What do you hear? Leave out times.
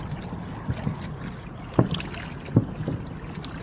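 Aerial fireworks shells bursting far off, a string of booms at irregular intervals, some coming in quick clusters of two or three.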